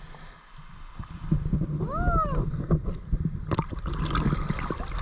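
Water sloshing and splashing close around the camera as a paddleboarder gets into the sea, with a heavy low rumble and scattered knocks. One short cry rises and falls in pitch about two seconds in.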